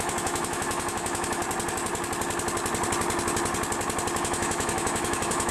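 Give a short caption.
Single-cylinder 8 hp diesel water-pump engine running steadily with a rapid, even beat, while water gushes from the outlet pipe into the tank.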